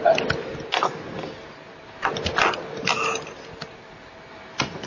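About half a dozen sharp clicks and knocks at irregular intervals, with a brief rustle about three seconds in, over a faint steady hum.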